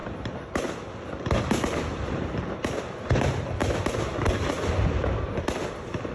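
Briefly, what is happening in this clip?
Aerial firework shells bursting in rapid, irregular succession.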